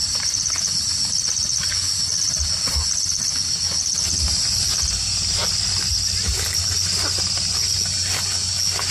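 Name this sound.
insects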